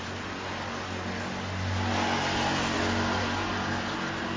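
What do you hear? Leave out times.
City street traffic noise, with a motor vehicle passing close by.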